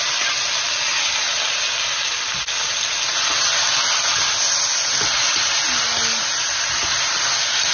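Marinated pork strips sizzling in hot oil with garlic and onion in a frying pan as they are stirred with a spatula. The sizzle is loudest in the first half-second as the meat lands, then settles to a steady hiss.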